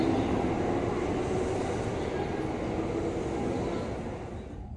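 Kintetsu electric train leaving an underground subway platform and running off into the tunnel. Its rumble fades steadily as it pulls away.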